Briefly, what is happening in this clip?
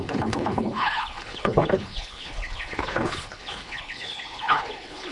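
Hammer driving nails into wooden planks in runs of quick strikes, with poultry calling loudly between and over the blows.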